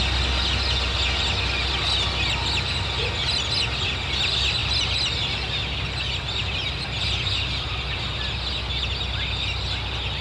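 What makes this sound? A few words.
bird flock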